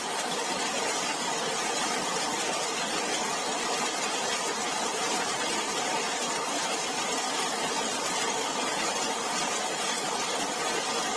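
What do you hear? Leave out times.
Heavy rain falling steadily, drumming on a zinc sheet roof overhead.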